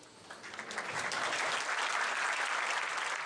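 Conference audience applauding: the clapping starts about half a second in, builds quickly, then holds steady.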